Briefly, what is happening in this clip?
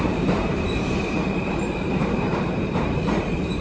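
Kawasaki R160B subway train running, its wheels giving a steady high squeal over the rumble of the wheels on the rails, with a few sharp clicks.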